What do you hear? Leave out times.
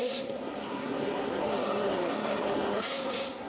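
Lacquer being sprayed onto a chrome-plated part: a short hiss.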